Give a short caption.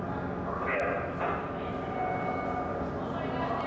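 People talking in a room over a steady low hum.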